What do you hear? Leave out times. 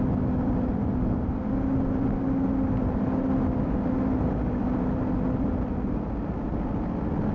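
Off-road vehicle's engine pulling along a rough dirt track, its pitch stepping up and down with the throttle over a steady low rumble.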